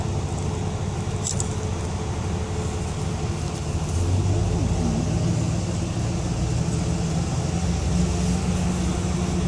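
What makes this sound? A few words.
car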